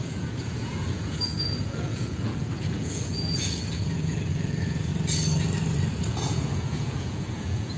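Freight wagons loaded with steel coils rolling past on the rails: a steady low rumble of wheels on track, swelling slightly about two-thirds of the way through, with a few brief high-pitched metallic squeals.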